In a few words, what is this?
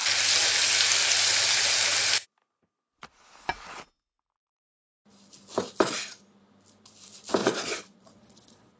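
knife slicing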